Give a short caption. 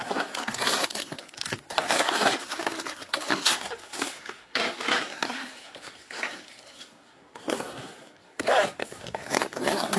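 Plastic shrink-wrap on sealed trading card hobby boxes being torn off and crumpled by hand: loud crinkling and crackling in irregular bursts, with a few short pauses.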